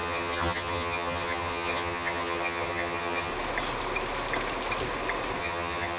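Car cabin noise as the car creeps over a rough, potholed street, with light jingling and clinking rattles, busiest in the first couple of seconds, and a faint regular tick about twice a second.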